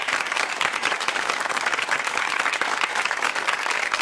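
Studio audience applauding: steady clapping from many hands.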